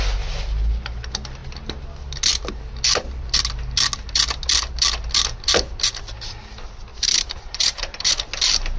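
Ratchet wrench clicking in short, irregular runs as it turns a new spark plug down into the BMW M5's cylinder head, tightening it just enough to seat.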